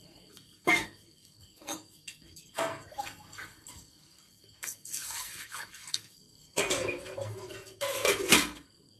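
Water splashing and pouring in a kitchen vessel, with scattered clinks, as hot boiled eggs are put into water to cool. The loudest splashes come about six and a half and eight seconds in.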